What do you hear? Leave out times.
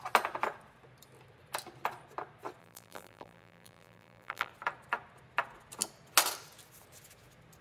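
Scattered knocks and clicks from handling wooden mallet pieces and cord on a wooden workbench.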